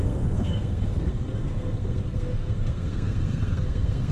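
Motorcycle engine running with a steady low rumble, heard from the bike itself as it slows from about 30 km/h to a crawl.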